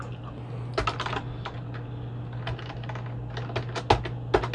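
Typing on a computer keyboard: irregular runs of quick key clicks, starting about a second in, over a steady low hum.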